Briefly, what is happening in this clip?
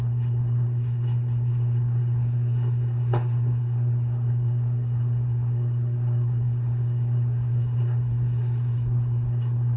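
Steady low electrical hum with fainter overtones, unchanging throughout. A couple of faint clicks sit on top of it.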